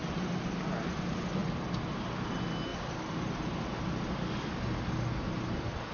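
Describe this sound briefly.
Steady low machinery drone, with a few sharp metallic clicks.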